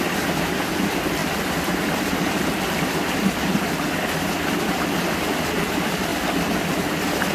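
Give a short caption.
Creek water pouring over rocks in a small cascade, a steady rushing splash.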